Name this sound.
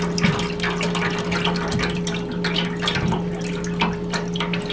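deep fryer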